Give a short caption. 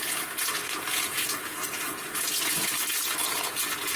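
Zip-top plastic bag rustling and crinkling as pork is packed into a soy-sauce marinade and the bag is pressed and sealed, with scattered light clicks and clinks of metal tongs.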